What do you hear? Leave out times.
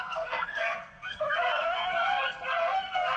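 A pack of rabbit dogs baying in full cry as they run a rabbit's trail.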